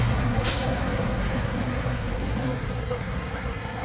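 Road traffic going by on the street: a passing vehicle's engine hum slowly fading away, with a short hiss a little under a second in.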